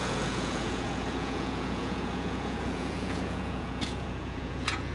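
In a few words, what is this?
van engine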